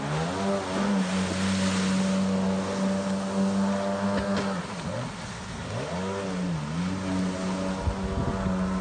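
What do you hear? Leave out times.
1997 Sea-Doo XP personal watercraft's two-stroke engine revving hard, its pitch dipping and climbing back several times as it is thrown through tight turns, with the hiss of spray over it.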